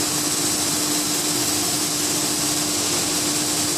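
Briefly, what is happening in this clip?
PP/PE film pelletizing line running, with its extruder, compactor and feed belt under way. The machinery makes a steady, loud drone: a constant hum with a high hiss over it.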